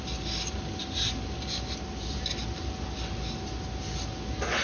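Hands rubbing and scraping over a balsa wing frame and the paper plans beneath it: a run of short scratchy rustles, with a louder rustle near the end, over a faint steady hum.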